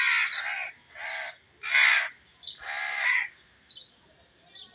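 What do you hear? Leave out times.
House crows cawing.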